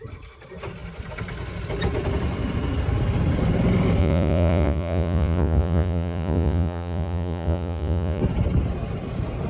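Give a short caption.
A Yamaha golf cart riding along a gravel cart path.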